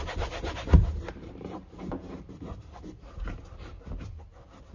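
A microfiber cloth rubbing over a car's interior door panel in quick back-and-forth wiping strokes. A sharp knock comes about a second in, and the strokes are softer and more spaced out after it.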